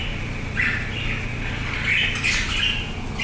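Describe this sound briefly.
Cockatiel calling in a string of short chirps and squawks.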